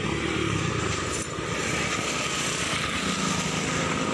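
A small engine running steadily, loud and continuous.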